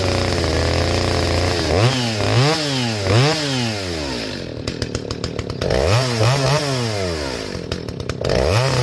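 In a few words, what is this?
chainsaw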